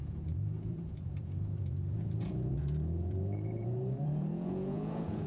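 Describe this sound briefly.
Subaru WRX's turbocharged flat-four, heard from inside the cabin, running steadily at low revs.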